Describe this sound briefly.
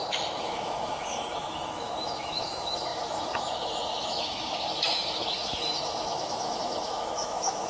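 Small songbirds singing in pine trees, strings of short high repeated notes and trills, over a steady hum of flying insects. A few faint clicks.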